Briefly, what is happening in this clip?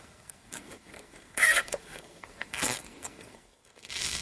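Plastic zip ties being pulled and ratcheted tight around transducer cables.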